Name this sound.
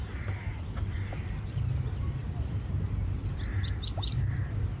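birds and cow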